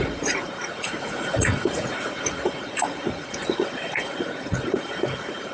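Close-miked eating of soft chocolate raspberry mousse cake: wet squishing and chewing mouth sounds with scattered sharp clicks and smacks.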